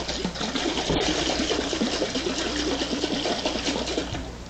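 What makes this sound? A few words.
shaken jar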